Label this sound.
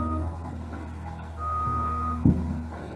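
forwarder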